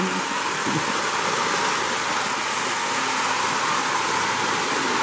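O-gauge model steam locomotive and its train running on three-rail track, giving a steady rushing noise.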